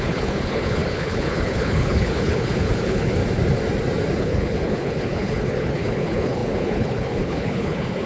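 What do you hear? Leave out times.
Ocean surf breaking and washing up a sandy beach.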